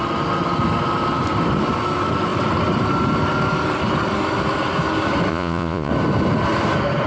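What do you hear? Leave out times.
Sur-Ron X electric dirt bike's motor and drivetrain whining under way.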